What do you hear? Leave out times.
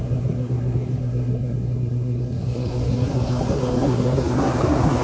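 Small sea waves washing onto a sandy beach.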